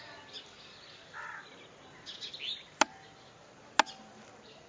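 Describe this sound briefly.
Birds chirping and calling in short scattered notes.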